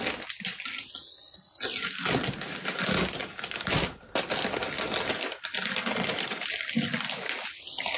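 Plastic courier mailer bag crinkling and crackling as it is handled by hand, its taped end torn and pulled open, loudest in the middle.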